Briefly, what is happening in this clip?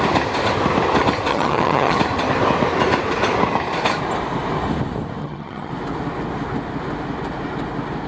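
EMD WDP4 diesel locomotive sounding its multi-note horn in a tune.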